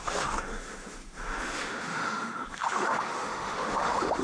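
Water splashing and sloshing as a hooked carp is played toward the bank. About four seconds in, a fishing reel starts clicking in a quick run.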